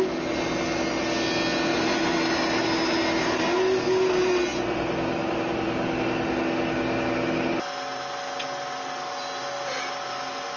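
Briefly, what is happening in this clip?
Steady machine hum.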